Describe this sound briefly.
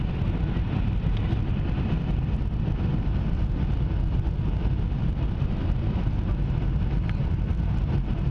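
Steady cabin noise inside a Boeing 757 airliner in flight on approach: engine and airflow rumble, heaviest in the low end, holding an even level throughout.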